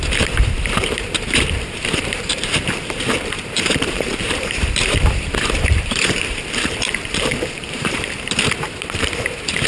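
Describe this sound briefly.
Shallow, low-running creek babbling over rocks.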